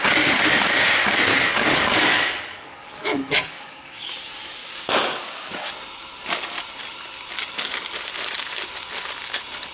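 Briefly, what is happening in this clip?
Hand-tool work on a steel U-joint clamped in a bench vise with a joint press.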